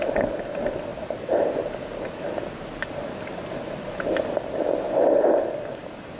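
Underwater sound heard through a submerged camera housing: muffled surges of water and bubbles come every second or two over a steady hiss, the loudest near the end. Scattered sharp little clicks are heard between them.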